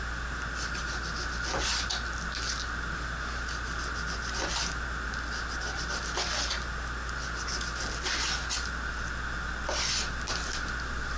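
Knife slicing raw beef very thin on a plastic cutting board: short, soft scraping strokes every second or two, over a faint steady high tone.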